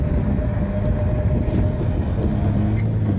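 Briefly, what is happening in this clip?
Wind buffeting the microphone in uneven gusts.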